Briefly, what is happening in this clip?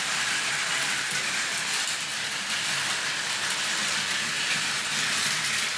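Two battery-powered Plarail toy trains running on plastic track: a steady whir of their small motors with the fine rattle of wheels over the rail joints.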